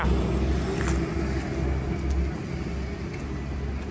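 Steady low rumble of a vehicle engine running, easing off a little after about two seconds.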